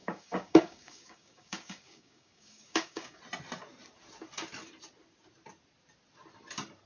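Irregular clicks, taps and knocks of hands handling a desktop computer's sheet-metal case and its power supply unit, with a cable being moved; the sharpest knock comes about half a second in.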